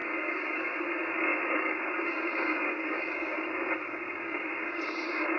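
Steady hiss and static from an amateur radio receiver's speaker, with no station talking. The noise is cut off sharply in the highs, as receiver audio is, with a low hum running underneath.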